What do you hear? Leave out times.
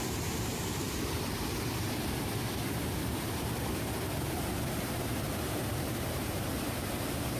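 Large waterfall in heavy flow, a steady rush of water pouring over rock and crashing into the pool below.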